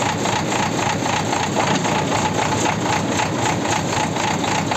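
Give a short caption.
JCB backhoe loader's diesel engine running steadily, with an even, regular beat.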